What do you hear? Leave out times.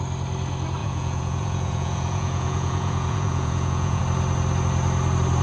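Diesel tractor engine running at a steady speed, growing gradually louder.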